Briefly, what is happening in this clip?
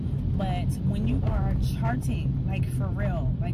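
Steady low rumble of road and engine noise inside a moving car's cabin, with a woman's voice talking over it throughout.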